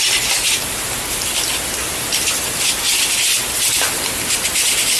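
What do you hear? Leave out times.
Lytro Illum lens hood scraping and rubbing against the camera's lens barrel as it is worked on by hand, in many short, irregular scrapes.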